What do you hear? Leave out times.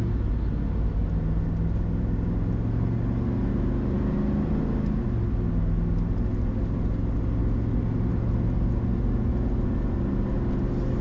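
Ford Super Duty pickup carrying a truck camper, driving on the highway: a steady engine drone with road noise.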